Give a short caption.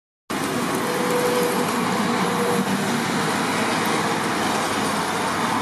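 Motor vehicle and road noise, steady and fairly loud.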